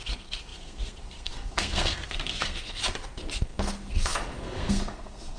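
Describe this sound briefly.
Card stock being handled and pressed down on a cutting mat, with faint scattered rustles and soft taps as a paper corner is glued into place.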